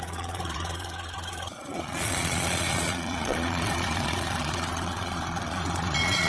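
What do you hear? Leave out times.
Diesel tractor engines idling steadily.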